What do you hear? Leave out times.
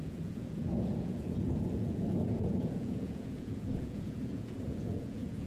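Deep rolling thunder over steady rain.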